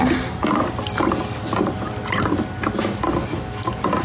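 Wax taper candles knocking against each other and the plastic tub as they are set into hot water: a series of light clicks and knocks, about two a second.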